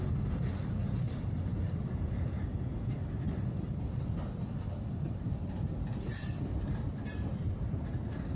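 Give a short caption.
Freight cars of a manifest train rolling past.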